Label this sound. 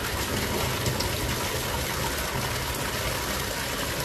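water spray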